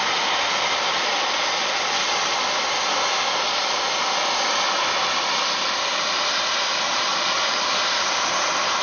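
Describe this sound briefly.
Hand-held hot air plastic welding gun blowing a steady rush of hot air, its fan running without a break while the nozzle heats the edge of a plastic patch to tack it in place.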